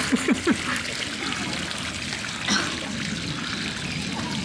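A dog barks three times in quick succession about half a second in, then once more, more faintly, near the three-second mark, over a steady trickle of running water.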